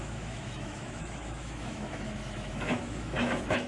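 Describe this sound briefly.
Hitachi ZX120 excavator's diesel engine running steadily while the boom, arm and bucket are worked hydraulically.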